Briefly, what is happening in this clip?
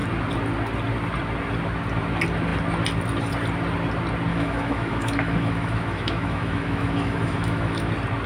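Eating sounds: fingers tearing apart saucy chicken and wet chewing, with a few sharp little clicks over a steady low hum.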